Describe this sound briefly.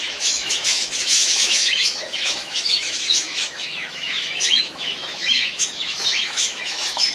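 Caged domestic pigeons.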